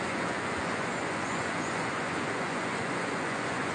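Steady noise of a heavy tropical downpour mixed with the rushing of a flooded river, with no break or change.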